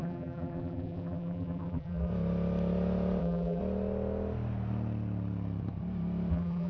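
2018 Yamaha MT-07's parallel-twin engine through an Akrapovic titanium exhaust, running as the bike rides, heard from a helmet microphone. The note shifts in pitch, with brief dips about one and a half, four and a half and five and a half seconds in.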